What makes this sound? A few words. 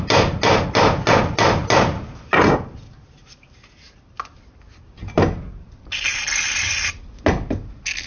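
hammer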